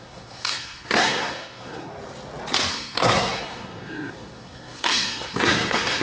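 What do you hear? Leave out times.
Skateboard on a smooth concrete floor.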